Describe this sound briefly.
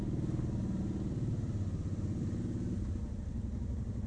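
Kawasaki Brute Force 750 quad's V-twin engine running under the rider.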